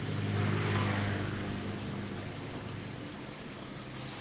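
A motor engine running, growing louder about a second in and then slowly fading away.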